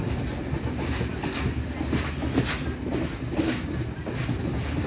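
A train heard from on board: a steady low rumble of the coach running on the rails, with irregular sharp clicks from the wheels passing over rail joints.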